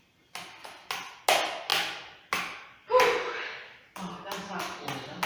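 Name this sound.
paintbrush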